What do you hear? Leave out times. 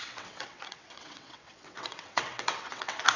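Irregular clicks and taps of fingers handling the plastic underside of an HP Pavilion dv6000 laptop and its internal parts, coming in uneven clusters.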